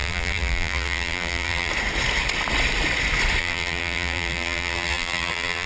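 Shallow surf breaking and washing around a camera sitting at the waterline, a steady rushing wash with water splashing right at the microphone and a couple of faint clicks.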